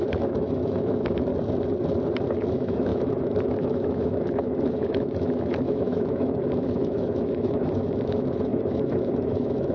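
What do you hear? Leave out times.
Steady wind buffeting and tyre-on-asphalt road noise picked up by a camera mounted on a moving road bicycle.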